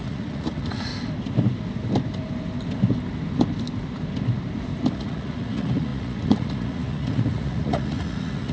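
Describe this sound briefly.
A car moving slowly on a snowy road, heard from inside the cabin: a low, steady rumble with scattered small clicks and rattles.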